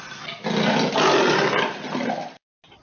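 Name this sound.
big cat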